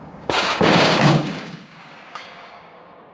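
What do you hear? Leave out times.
Rifle shots.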